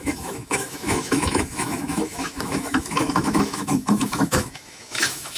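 Cartridge puller being turned on a Moen shower valve cartridge: faint, irregular scraping and clicking of the metal tool and brass stem, with one sharper click about four and a half seconds in. It stops near the end.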